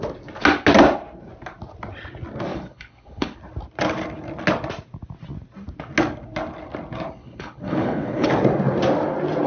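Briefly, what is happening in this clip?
Skateboard wheels rolling on rough concrete, broken by the clack of the board's tail popping and the wheels landing, over and over.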